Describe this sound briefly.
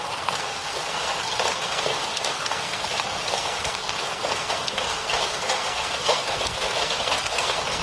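Heavy rain mixed with hail pelting down steadily: a dense hiss of rain with many small, sharp ticks of hailstones striking.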